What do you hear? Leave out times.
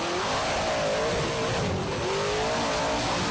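Rock-bouncer buggy's V8 engine revving hard, its pitch rising and falling in repeated surges as it climbs.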